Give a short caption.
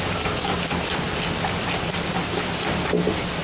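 Wire whisk stirring a thick, lumpy mix of flour, egg and milk in a glass bowl, with quiet, irregular ticks and scrapes of the wires against the glass.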